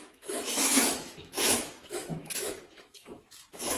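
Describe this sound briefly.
Two people slurping noodles and eating in a quick, irregular run of short, sharp slurps, with chopsticks and ceramic plates knocking now and then.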